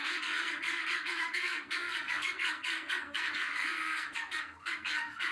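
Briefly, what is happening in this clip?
A flock of helmeted guineafowl calling loudly in a fast, continuous chatter of repeated notes.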